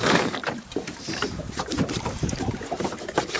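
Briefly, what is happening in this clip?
Wind buffeting the microphone and water slapping against the hull of a small boat on open sea, in irregular gusts and knocks.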